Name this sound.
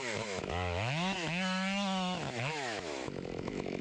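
chainsaw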